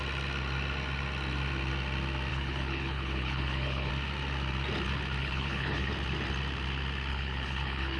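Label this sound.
motor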